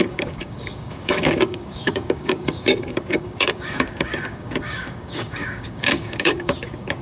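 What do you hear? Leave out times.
Irregular clicks and taps of a circuit board being handled and pressed down onto header pins, with a few sharper knocks against an aluminium case.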